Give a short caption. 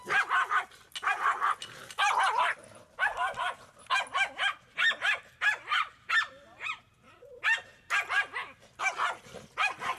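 Small dog barking and yapping fast and over and over, with only a few short breaks: agitated barking at bigger dogs.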